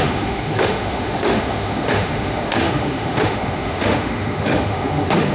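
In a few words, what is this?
marching footsteps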